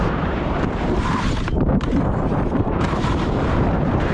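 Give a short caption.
Wind buffeting the microphone of a camera carried by a skier moving fast downhill, over the steady hiss of skis running on groomed snow, with small surges as the skier turns.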